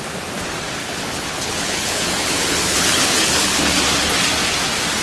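Heavy rain pouring down, a steady hiss that grows louder about one and a half seconds in.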